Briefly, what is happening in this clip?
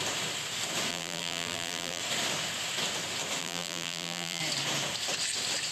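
Heavy rain falling, a steady, loud hiss.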